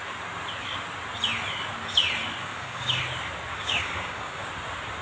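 A small bird calling a series of about five short chirps, each falling in pitch, a little under a second apart, over a faint steady hiss.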